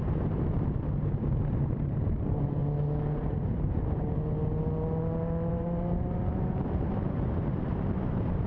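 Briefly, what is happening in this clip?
Motorcycle engine running at road speed under heavy wind rush on the microphone.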